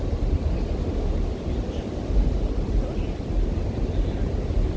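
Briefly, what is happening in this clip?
Ocean surf on a beach under a steady low rumble that gets louder as it begins and holds.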